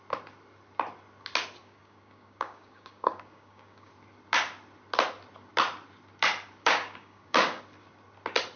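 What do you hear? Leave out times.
Silicone bubbles of a solar-system pop-it fidget being pushed through one at a time.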